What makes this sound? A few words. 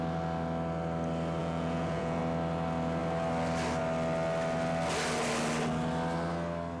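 wood chipper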